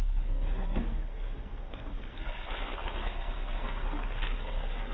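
Low steady rumble of wind on the microphone, with a few faint clicks and rustles.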